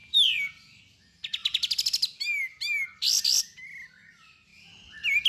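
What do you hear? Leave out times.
Kapas tembak bulbul singing: short, rapid rattling bursts alternating with quick falling whistled notes, repeated over and over.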